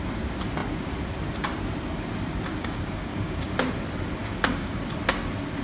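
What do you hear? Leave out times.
Hennopack MS207CR automatic turntable pallet stretch wrapper running with a steady machine drone, with scattered clicks and knocks.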